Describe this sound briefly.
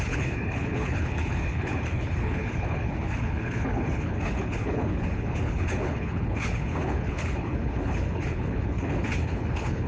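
Nankai 8300 series electric train running steadily at speed, heard from inside the leading car: a continuous rumble with irregular clicks and clacks of the wheels over rail joints.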